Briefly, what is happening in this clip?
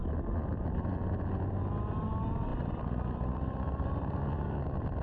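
Legend car's Yamaha four-cylinder motorcycle engine at racing speed, heard from inside the cockpit. Its note rises and falls over and over as it accelerates down the straights and backs off into the turns.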